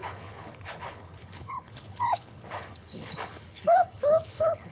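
German Shepherd puppies crying in short, high yelps: two single falling cries, then a quick run of four or five louder ones about four seconds in. Paper bedding rustles under the puppies' movement.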